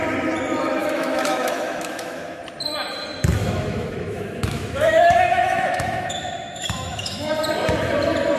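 Basketball bouncing on a hardwood gym floor as a player dribbles, with unclear shouting and calls from players echoing around a large indoor hall.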